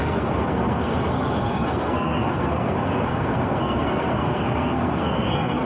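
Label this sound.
ambient noise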